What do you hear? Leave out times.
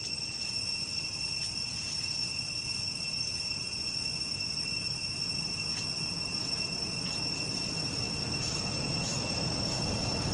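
Cicadas droning with a steady, high-pitched, unbroken tone.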